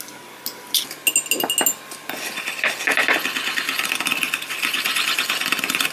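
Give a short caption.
A small wire whisk beating egg yolks in a small ceramic bowl.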